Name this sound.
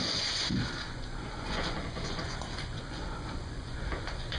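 hand squeezing apple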